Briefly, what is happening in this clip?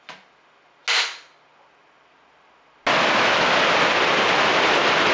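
A faint click.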